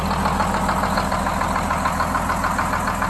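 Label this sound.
diesel engine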